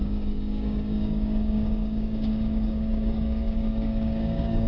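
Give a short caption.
Peugeot 306 Rallye's two-litre four-cylinder engine heard from inside the cabin, pulling hard at high revs with its pitch holding nearly level, over road and tyre noise.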